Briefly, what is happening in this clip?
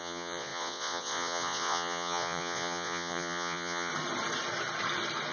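Water running steadily from a tap into a bathtub.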